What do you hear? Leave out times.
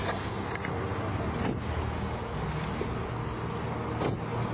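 Street traffic: a steady noise of road vehicles with engines running, and a few faint knocks.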